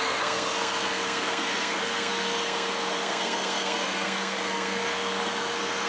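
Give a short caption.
Hoover Dual Power Max carpet washer running steadily as it is pushed over a rug, washing it: a constant motor hum with a steady tone.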